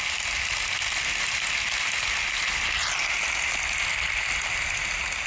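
Live audience applauding, a dense patter of clapping that swells in the middle and eases off near the end.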